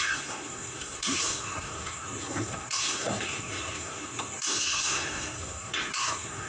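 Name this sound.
spatula and wok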